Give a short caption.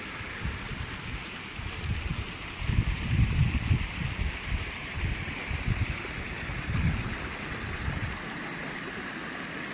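Small waterfall and cascading mountain stream rushing steadily over rock.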